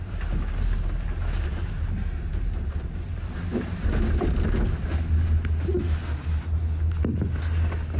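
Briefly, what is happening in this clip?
Steady low rumble of a moving gondola cabin riding along its haul rope, with scattered light clicks and knocks.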